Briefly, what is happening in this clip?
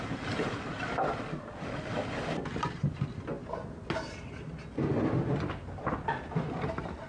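Lumps of charcoal clattering as they tumble from a sack into a metal barbecue grill and are shifted about by hand.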